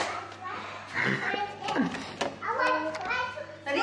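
Young children's babble and play noises in a room, with a few short sharp knocks.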